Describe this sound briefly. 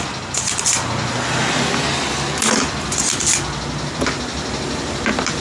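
Scattered sharp clicks and snaps of a spring-loaded desoldering pump being cocked and fired at the solder joints of a power-supply circuit board while a burnt rectifier diode is desoldered, with the board and tools knocking on a wooden bench. A low steady hum runs underneath.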